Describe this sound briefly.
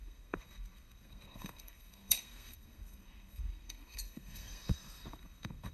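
Small clicks and taps of a pen and paper card being handled against a plastic bin.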